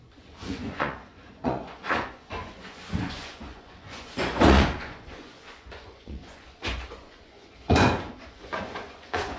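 Irregular knocks, bumps and clatters of tools and gear being handled and set down inside a bare timber-framed room, with the loudest thuds about halfway through and again near the end.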